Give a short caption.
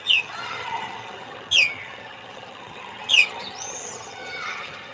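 Canary calling.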